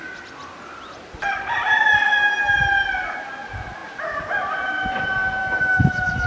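Rooster crowing twice. Each crow is one long held call of about two seconds, the first starting about a second in and the second about four seconds in.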